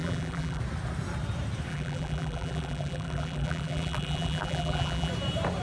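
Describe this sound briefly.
Busy street traffic: a steady low rumble of motorcycle and car engines.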